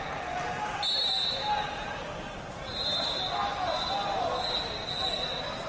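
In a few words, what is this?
whistle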